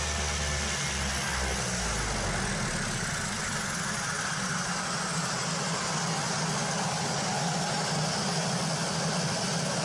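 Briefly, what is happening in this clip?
Twin Pratt & Whitney PT6A turboprop engines of a Beechcraft King Air C90 running at ground idle, heard close up on the nose.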